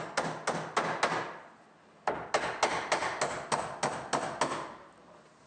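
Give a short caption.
Hand hammer driving galvanized finish nails into eastern white pine boards.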